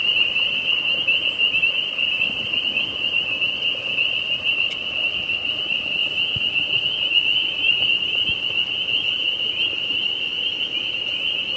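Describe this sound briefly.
Dense chorus of many small frogs calling at once, a continuous high-pitched din with no gaps.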